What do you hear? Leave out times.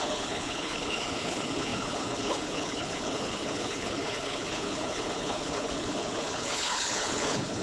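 Pressure washer running, its spray gun blasting water into the dirty evaporator coil and fins of a window air conditioner: a steady, loud hiss of spray.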